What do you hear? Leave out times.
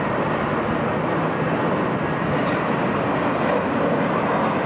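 Steady, unchanging roar of airport traffic noise, jet engines and vehicles blended together, with no single aircraft rising or fading.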